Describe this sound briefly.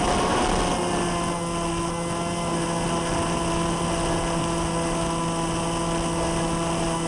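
Brushless electric motor and propeller of an RC flying wing, heard from a camera on board.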